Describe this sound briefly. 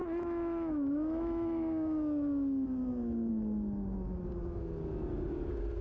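Onboard sound of a sport motorcycle engine lapping a track at high revs. Its pitch holds steady, sinks as the bike slows for corners and climbs again as it accelerates, several times over.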